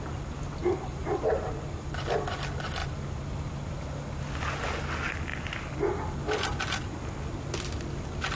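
Short animal calls repeating every second or so, some of them sharp, over a steady low hum.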